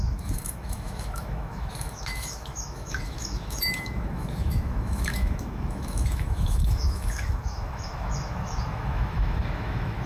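Caustic soda flakes poured slowly into a glass of water, clicking and tinkling against the glass, with a couple of short glassy rings. The clicks stop after about seven and a half seconds.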